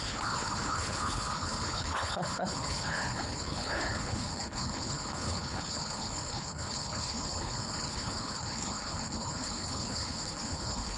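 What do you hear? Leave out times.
Steady, high-pitched chorus of insects, like crickets, running unbroken.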